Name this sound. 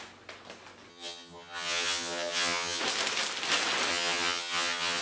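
plastic bag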